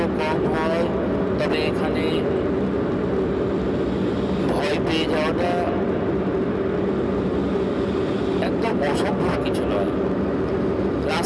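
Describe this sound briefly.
Car engine and tyre noise heard from inside the cabin on a rough, unpaved road. It runs steadily throughout, with voices talking now and then over it.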